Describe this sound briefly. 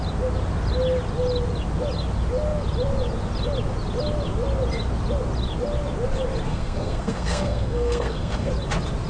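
Birds calling.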